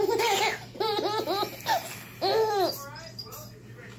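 A young child laughing in several short, high-pitched bursts, dying down near the end.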